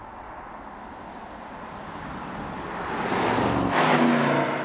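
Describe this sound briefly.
2021 Porsche Cayenne GTS with its twin-turbo V8 driving past at speed.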